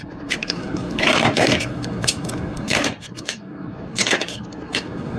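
Lego bricks being handled and pried apart by hand: irregular sharp plastic clicks and clatters, some in quick clusters.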